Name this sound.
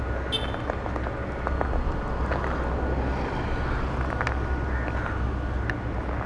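road ambience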